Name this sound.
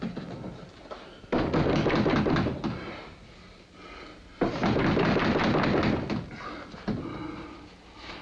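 door knocking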